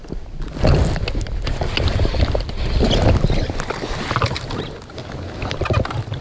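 Water splashing and irregular knocks against the side of a fishing kayak as a hooked fish is brought alongside and grabbed by hand. The loudest knock comes about half a second in.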